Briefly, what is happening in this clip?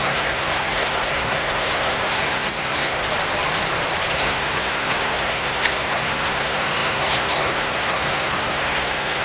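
Heavy rain pouring steadily onto wet paving tiles and shrubs, a dense, even hiss of rain with pattering drops.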